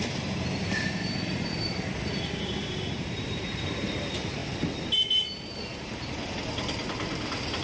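Steady roadside traffic noise picked up on a phone's built-in microphone, with a brief shrill sound about five seconds in.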